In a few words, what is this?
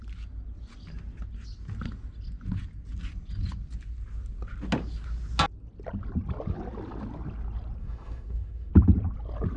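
canoe paddling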